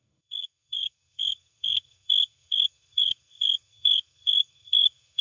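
Cricket chirping: short, even chirps a little over twice a second, starting about half a second in and growing slightly louder.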